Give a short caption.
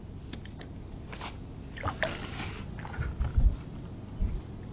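Irregular knocks, thumps and clatter of handling on a plastic Vibe Shearwater 125 pedal kayak as a northern pike is held and lowered over the side for release.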